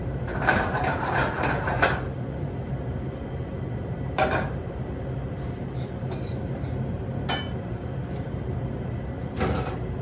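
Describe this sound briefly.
Metal kitchen utensils and a steel sauté pan clattering.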